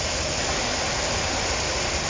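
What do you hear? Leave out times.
Garden hose spray nozzle showering water into a galvanized metal tub already partly full of water: a steady splashing that holds the same level throughout.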